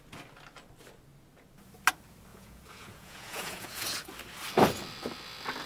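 A studio door's latch clicks once, sharply, about one and a half seconds in, followed by rustling and a soft knock near the end as someone moves about in a small room.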